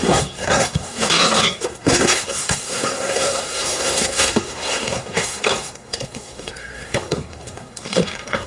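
A cardboard box being opened by hand: flaps folding back and crinkled paper packing filler rustling, with a sharp knock about two seconds in. The handling grows quieter in the second half, down to light rustling of a card.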